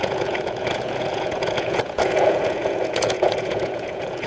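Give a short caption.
Mountain bike rolling over a dirt trail: steady tyre and drivetrain noise with the bike rattling and occasional sharp knocks over bumps.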